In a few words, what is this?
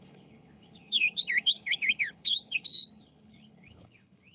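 common iora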